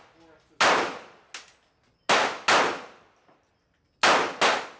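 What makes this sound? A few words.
gunshot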